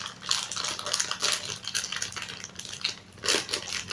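Plastic snack packaging crinkling and rustling in the hands as a bag is handled and opened, with a run of irregular crackles.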